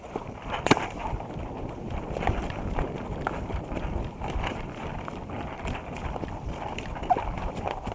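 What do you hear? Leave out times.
Running footsteps crunching and rustling through dry leaf litter on a forest floor, with the jostling rattle of a player's gear, continuous and irregular.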